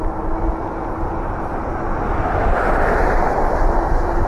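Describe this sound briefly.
Wind and road noise rushing over the microphone of a moving e-bike.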